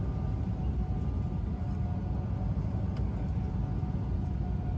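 Steady cabin noise inside an Embraer 195 jetliner on approach with its flaps extended: a loud, even low rumble of airflow and the wing-mounted turbofan engines, with a thin steady tone above it.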